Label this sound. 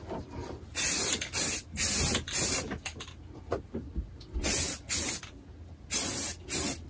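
spray can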